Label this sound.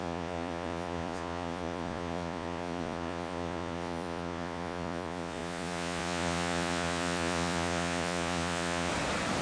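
stream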